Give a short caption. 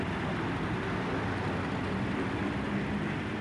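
British Rail Class 50 diesel-electric locomotive running past, its English Electric 16-cylinder diesel engine throbbing under a steady hiss of old camcorder sound.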